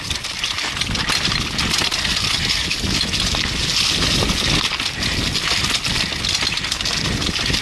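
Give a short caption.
Downhill mountain bike descending a rocky trail at speed: a continuous rattling clatter of tyres, frame and drivetrain over loose stones, with a steady low rumble underneath.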